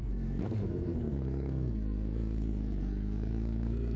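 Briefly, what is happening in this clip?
Suzuki Hayabusa's inline-four engine under way, its pitch climbing slowly through each gear and dropping at the shifts.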